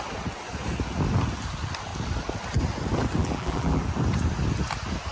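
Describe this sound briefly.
Wind buffeting the microphone in irregular gusts.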